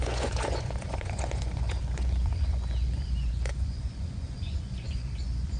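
Dry leaf litter crackling and rustling in short clicks for the first couple of seconds as someone moves and crouches on it, then a quieter outdoor background with faint, repeated high bird chirps.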